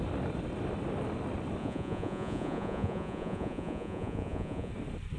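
Steady wind rush on the microphone mixed with the running of a moving motorcycle.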